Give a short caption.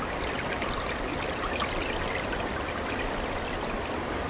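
A shallow creek flowing steadily, with a trickle of water poured from a gourd into a woven basket and draining back through the weave into the stream.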